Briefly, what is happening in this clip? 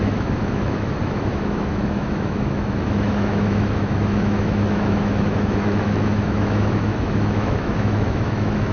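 Electric motor and propeller of a Dynam Waco RC biplane in flight, a steady hum under a loud rush of wind over the plane's onboard camera.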